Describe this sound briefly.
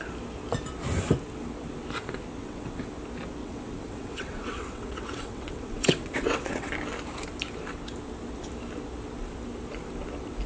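A person chewing and biting into pizza close to the microphone: soft mouth sounds with many small scattered clicks, and a few sharper ones.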